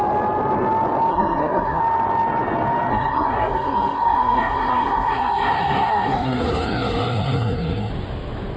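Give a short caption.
Jet aircraft engines in several clips.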